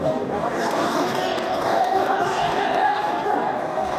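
Children's voices chattering and calling out in an echoing indoor sports hall, with a football tapping and bouncing on the court floor as it is dribbled.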